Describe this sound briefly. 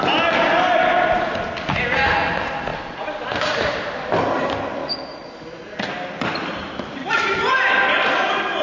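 Ball hockey play on a hardwood gym floor: plastic sticks clacking and the ball knocking against the floor and sticks, many sharp knocks throughout, echoing in the hall, with players' voices calling out between them.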